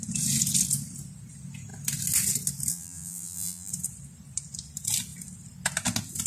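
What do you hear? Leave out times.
Fingers breaking a crisp deep-fried fritter and mixing rice and curry by hand: a scattered string of short crackling and rustling noises with a few sharp clicks, over a faint low hum.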